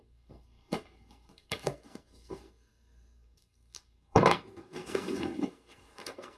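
Cardboard box being opened by hand: a few scattered clicks and scrapes, then a sudden loud tearing about four and a half seconds in, running on into rustling of the box and its packing.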